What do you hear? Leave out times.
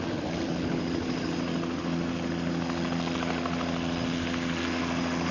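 Light helicopter's engine and two-blade rotor running continuously, a steady high whine over a low hum, as it lifts off and moves away.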